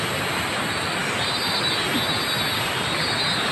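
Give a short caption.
Steady rush of flowing river water.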